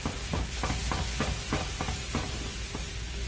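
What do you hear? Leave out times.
Sliced mushrooms sizzling in hot oil in a nonstick frying pan as they sauté toward golden brown, stirred and pushed around with a silicone spatula. Steady sizzle with scraping and a few sharp knocks of the spatula against the pan.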